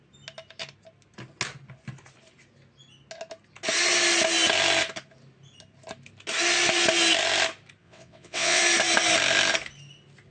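Power drill driving a screw to fasten a washing machine's drain pump in place, run in three short bursts of about a second each with a steady motor whine.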